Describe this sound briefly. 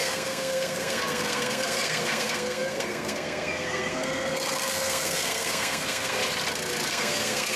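Hydraulic direct-drive brush mower on a skid steer, running on high flow and mulching buckthorn brush: a steady high whine that dips slightly now and then, over continuous crackling and splintering of wood being crushed by the blades.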